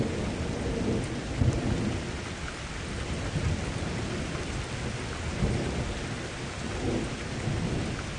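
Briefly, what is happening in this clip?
Thunderstorm: steady rain with rolling thunder.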